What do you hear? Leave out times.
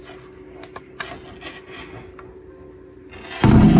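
Handling noise: faint rubs and light clicks against a low steady hum.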